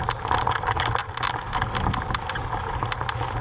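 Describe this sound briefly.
Mountain bike rolling over a rocky, gravelly dirt trail: tyres crunching on loose stones, with a constant rattle of many small knocks from the bike and handlebar camera mount over a low rumble.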